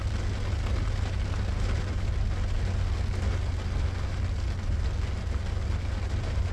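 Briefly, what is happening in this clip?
Steady low rumble of a 2021 Ford Ranger XLT driving slowly in 4x4 through mud, heard from inside the cab, with an even hiss of rain and tyres on the wet road over it.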